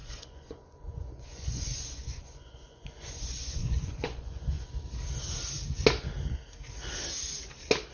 Sound effects > Objects / House appliances
MACHPump-Samsung Galaxy Smartphone, MCU Bicycle, Single Pumps Nicholas Judy TDC
Individual bicycle pump pumps.
bicycle, bicycle-pump, foley, Phone-recording, pump